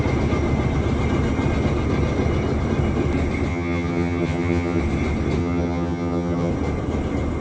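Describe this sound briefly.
Diesel locomotive running as it passes close by, a steady heavy engine noise with a thin steady whine above it.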